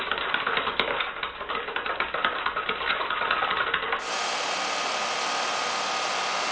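A small dog's claws tapping and scratching rapidly against a basketball and a hardwood floor. A little past halfway this gives way to the steady whir of an outdoor air-conditioner condenser fan blowing up through its grille, with two sharp, loud short sounds near the end.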